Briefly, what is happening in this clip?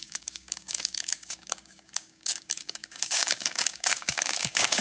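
Wrapper of a Panini Mosaic trading-card cello pack crinkling and tearing as it is pulled open by hand.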